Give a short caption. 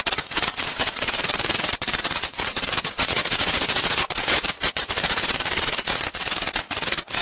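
Rust-Oleum Rust Reformer aerosol spray can hissing as it sprays paint onto a steel transmission crossmember.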